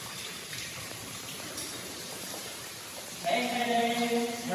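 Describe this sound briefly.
Steady patter of water dripping and falling like rain through a wet underground mine passage.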